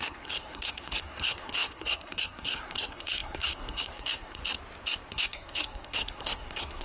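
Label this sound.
hand saw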